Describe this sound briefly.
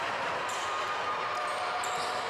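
Basketball game in a gym: the ball bouncing on the court in a few sharp knocks over a steady din of voices in the hall, with a few faint squeaks.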